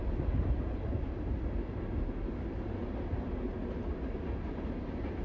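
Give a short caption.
CPKC mixed freight train's cars rolling past, a steady rumble with no break.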